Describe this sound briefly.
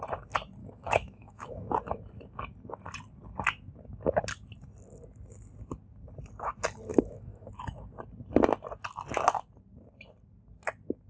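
Close-miked chewing of mouthfuls of rice and spicy chicken curry eaten by hand.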